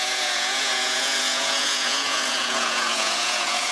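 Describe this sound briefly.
Mud bog truck's engine running at high revs as it drives through a mud pit.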